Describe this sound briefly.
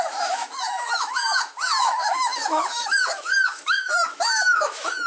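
A litter of German shorthaired pointer puppies whining and squeaking, many short high cries overlapping, crying to be fed at feeding time.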